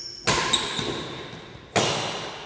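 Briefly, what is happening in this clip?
Doubles badminton rallies in a large sports hall: rackets striking the shuttlecock in sharp, echoing cracks, with shoes squeaking and stepping on the wooden floor. The hits come in irregular runs.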